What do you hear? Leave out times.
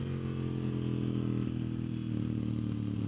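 Moto Guzzi V7 Stone's air-cooled V-twin ridden hard on track, heard from a camera on the bike. The revs climb and drop again and again through gear changes and braking for corners.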